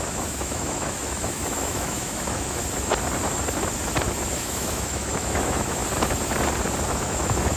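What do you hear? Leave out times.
Wind buffeting the microphone aboard a moving ferry, over the steady rush of water and the boat running underway.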